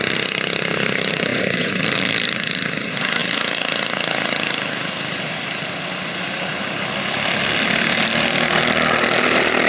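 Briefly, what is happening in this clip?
Several racing go-kart engines running at speed.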